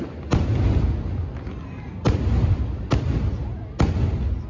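Aerial firework shells bursting close overhead: a small bang and then four loud sharp bangs, each trailing off in a low rumble.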